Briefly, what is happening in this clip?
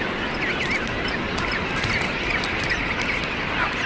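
Seabird colony ambience: many birds calling at once, overlapping and fairly distant, over a steady rush of background noise.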